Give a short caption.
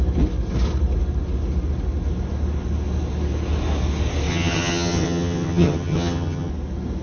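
Car driving slowly on a paved street, its engine and tyre rumble steady and low.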